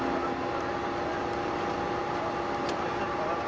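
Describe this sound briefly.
Heavy machinery running steadily: a Y81-3150 hydraulic scrap metal baler and the excavator feeding it, a constant drone with several steady tones.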